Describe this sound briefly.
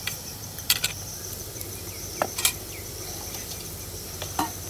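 Aluminium momo steamer tiers, lid and steel bowls clinking now and then as they are handled and set down, a dozen or so sharp short clinks, over a steady high insect chorus.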